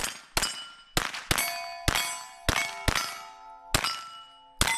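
About ten sharp metallic clangs at an uneven pace, each leaving a ringing tone that hangs on, several at different pitches as if different pieces of metal are struck.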